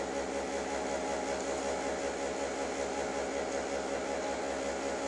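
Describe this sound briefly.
Automatic dog food dispenser's electric motor running as it turns out kibble into the tray.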